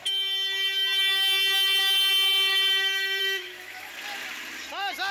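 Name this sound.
vehicle horn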